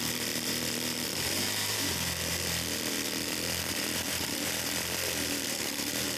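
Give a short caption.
Homemade jigsaw driven by a 775 DC motor, its blade cutting through a wooden bar.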